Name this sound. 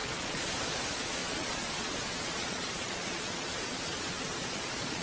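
static noise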